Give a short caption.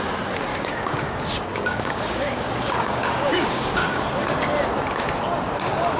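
Pickleball rally: sharp pops of paddles hitting the plastic ball, repeated at irregular intervals and mixed with more distant pops from neighbouring courts, over steady background chatter of players and spectators.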